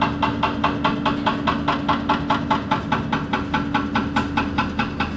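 Hydraulic breaker on a Volvo wheeled excavator hammering at an even rate of about four to five blows a second, over the excavator's steady engine hum.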